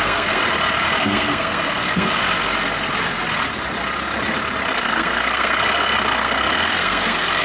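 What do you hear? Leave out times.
Truck engine running steadily as the vehicle crawls along a rutted, muddy dirt road.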